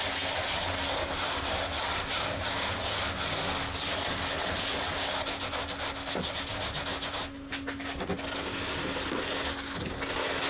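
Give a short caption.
A sponge scrubbing a soapy rubber drift-trike tyre: a steady wet rubbing.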